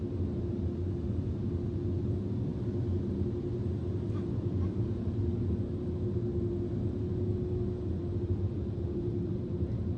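Automatic car wash machinery running, heard from inside the car: a steady low rumble with a constant hum that starts to drop in pitch near the end.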